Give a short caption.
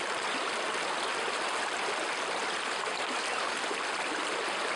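A river flowing over stones, a steady, even rush of water.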